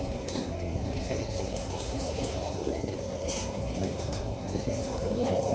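Freight train hopper wagons rolling past close by: a steady rumble of steel wheels on rail, with a few sharp clacks as the wheels cross rail joints.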